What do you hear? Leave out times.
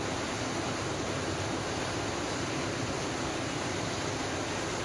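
Steady rush of turbulent water flowing through a hatchery fish ladder.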